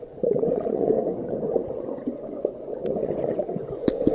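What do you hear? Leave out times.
Scuba diver breathing through a regulator underwater, heard muffled through the action camera's waterproof housing.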